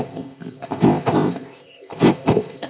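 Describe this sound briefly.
Brake pedal of a VW Golf Mk2 pumped several times.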